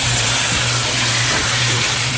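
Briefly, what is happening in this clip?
Diced chicken pieces sizzling steadily in olive oil in a frying pan while being stirred and turned with a spatula, with a few sharp clicks of the spatula against the pan.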